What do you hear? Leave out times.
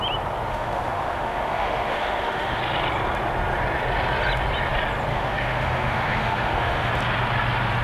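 Two DXC-class diesel-electric locomotives heading a train as it approaches, their engine drone growing steadily louder, over the steady ringing of the level crossing alarm.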